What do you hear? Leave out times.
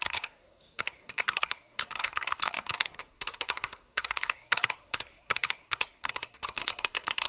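Fast typing on a BenQ Zowie Celeritas II keyboard's optical switches: bursts of rapid key clicks with short pauses between them, picked up close by a lapel microphone held over the keys. A little spring noise from under the keys comes from its reinforced steel springs.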